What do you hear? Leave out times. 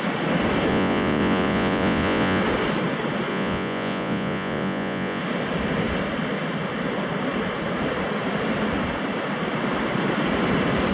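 Surf breaking and washing up the beach, with wind buffeting the microphone.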